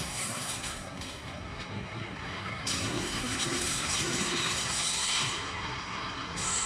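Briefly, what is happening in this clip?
A BR 504 single-car railcar approaches and runs over the level crossing.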